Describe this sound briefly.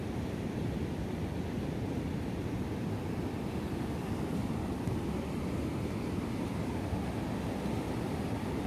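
Steady rush of fast-flowing floodwater from the typhoon.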